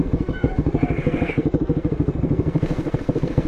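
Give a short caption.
Dual-sport motorcycle engine running steadily at low revs.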